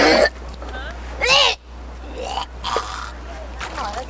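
Two short, loud vocal outbursts: a harsh shout or laugh right at the start, and a higher cry that bends in pitch about one and a half seconds in. Fainter voice sounds follow, over a low steady hum.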